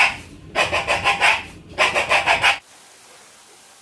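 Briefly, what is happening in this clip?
A long knife sawing back and forth through a sheet of shortcrust pastry on the worktop, cutting thin strips: three quick runs of about five strokes each.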